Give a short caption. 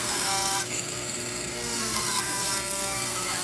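Handheld rotary micromotor drill (a 30,000 RPM manicure drill) with a diamond bur engraving deep stripes into a metal fork. Its whine sags in pitch and recovers again and again as the bur bites into the metal, over a gritty grinding hiss.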